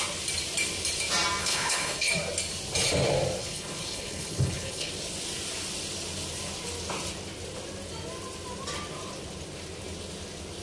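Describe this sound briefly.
Greens sizzling in a frying pan on a gas burner while a wooden spatula stirs them.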